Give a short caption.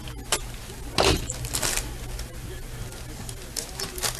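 Foil wrapper of a Bowman Chrome football card pack torn open and crinkled by hand, faintly.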